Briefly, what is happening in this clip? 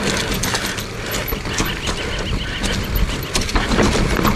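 Mountain bike rolling fast down a rocky dirt singletrack: tyres rumbling over dirt and stones with many sharp knocks and rattles from the bike, under a constant rushing noise.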